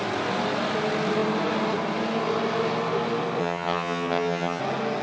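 Several mini stock race cars' four-cylinder engines running steadily together as the cars circle a dirt oval, with no clear revving up or down.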